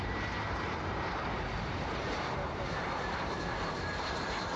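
Jet engines of a British Airways Airbus A319 on final approach, just before touchdown: a steady rushing jet noise with a faint high whine on top, easing slightly near the end.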